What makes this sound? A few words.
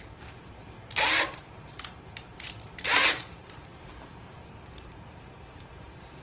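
cordless drill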